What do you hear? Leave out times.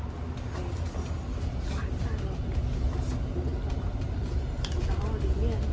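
A bus's engine and road noise, a steady low rumble heard from inside the passenger cabin, under a woman talking.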